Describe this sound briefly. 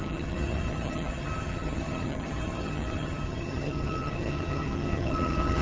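Steady turbine whine and rumble of jet airliners standing on the apron.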